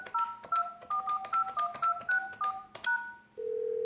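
Yealink T53 desk phone dialling on speakerphone: about eleven keypad presses in quick succession, each a short two-note touch-tone beep with a light key click. A steady tone starts about three and a half seconds in.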